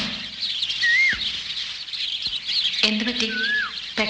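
Birds chirping steadily in the background, with a clear whistled call that rises then falls, heard twice.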